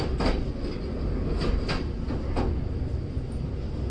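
Train running on rails: a steady low rumble with several sharp, irregular clacks of the wheels on the track.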